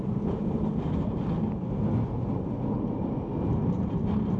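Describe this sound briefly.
San Francisco cable car rolling along its track: a steady rumble and low hum from the wheels on the rails and the cable running in its slot beneath the street.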